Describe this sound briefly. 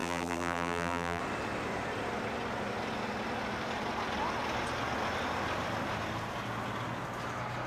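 Heavy truck diesel engines running as tractor units drive past.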